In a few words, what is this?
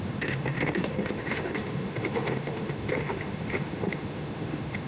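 Allen key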